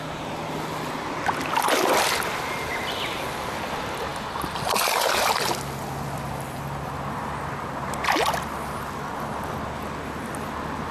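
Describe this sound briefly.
A hooked largemouth bass splashing at the surface of a pond.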